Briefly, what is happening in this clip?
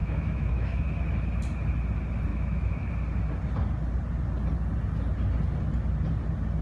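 Incheon Airport maglev train running, heard from inside the car.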